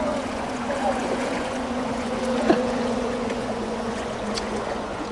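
Fast shallow river rushing over stones and weed, a steady noisy wash, with a steady low hum underneath that drops slightly in pitch near the end.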